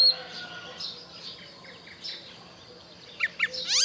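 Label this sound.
songbirds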